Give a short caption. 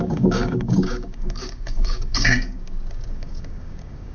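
Hand socket ratchet clicking in quick runs as the nuts are backed off the main bearing cap brace of a Jeep 4.0 inline-six.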